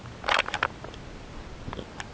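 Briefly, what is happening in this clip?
Irregular metallic clicks and clacks of handguns and cartridges being handled, as in loading, with no shot fired.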